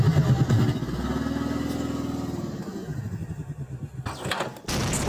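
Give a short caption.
TVS Ntorq 125 scooter's single-cylinder engine revving hard, loud and pulsing, as the rider launches into a front-wheel wheelie.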